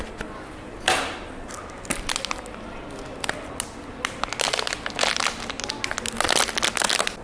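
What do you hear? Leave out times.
Plastic being crinkled and popped.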